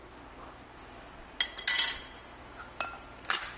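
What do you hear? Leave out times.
Steel hand tools clanking on the iron table of a horizontal milling machine: a couple of light clinks.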